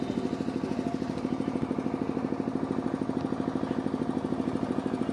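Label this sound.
engine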